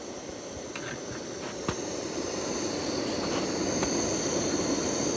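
Pot of burbot and walleye chowder simmering over a stove burner: a steady rushing noise that grows louder, with a single light click about one and a half seconds in.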